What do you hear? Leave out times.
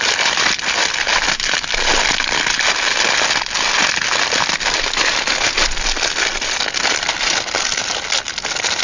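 Plastic wrapping being handled, crinkling and rustling.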